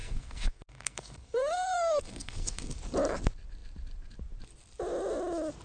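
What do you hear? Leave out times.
Domestic cat meowing in protest while its teeth are cleaned with a cotton swab: several drawn-out meows that rise and fall in pitch, with a few sharp handling knocks between them.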